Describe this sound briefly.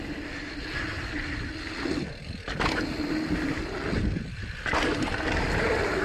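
Mountain bike rolling down a dirt trail: steady tyre and wind noise with the bike rattling over the ground, dropping off briefly a few times.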